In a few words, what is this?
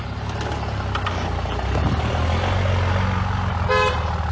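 diesel truck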